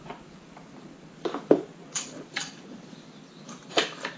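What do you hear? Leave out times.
Irregular clicks and knocks of a Springfield Armory M1A SOCOM 16 rifle in its polymer composite stock being lifted and turned over in a cleaning cradle, about a dozen in all.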